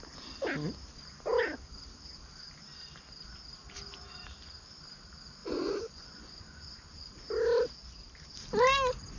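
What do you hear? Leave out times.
Domestic cats meowing: about seven short meows scattered through.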